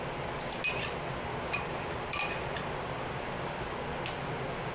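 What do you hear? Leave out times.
Glass and stainless steel kitchenware clinking as a bowl and spoon are handled at a mixing bowl: a few scattered sharp clinks.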